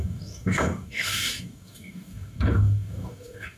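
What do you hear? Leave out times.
Wooden boards knocking and clattering as they are handled and laid across a plastic tub, a few sharp wooden knocks with a short scrape in between.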